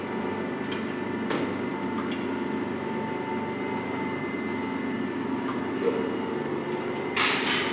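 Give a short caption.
Daub Slim vacuum dough divider running, its built-in vacuum pump giving a steady hum with a few fixed tones.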